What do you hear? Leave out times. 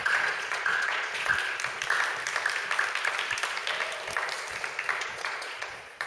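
Audience applauding.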